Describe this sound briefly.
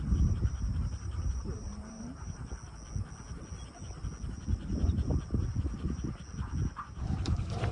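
Wind buffeting the microphone in gusts.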